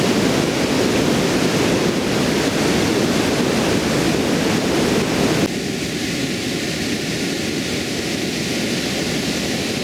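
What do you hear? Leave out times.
Water pouring over a stone weir and rushing through the river below: a steady, dense roar.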